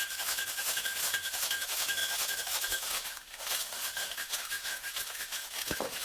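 Ice rattling hard and fast inside a metal cocktail shaker being shaken by hand.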